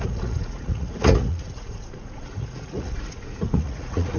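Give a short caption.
Wind buffeting the microphone and water sloshing against the hull of a small open fishing boat.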